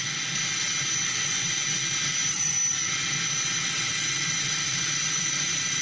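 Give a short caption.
Benchtop mini mill running with a steady high motor whine while a 1 5/8-inch Forstner bit bores through a butcher-block wood blank, the sound dipping briefly a few times.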